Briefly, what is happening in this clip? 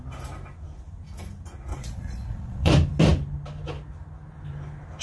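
Hard parts and tools being handled during assembly of a pressure washer: scattered clicks and clinks.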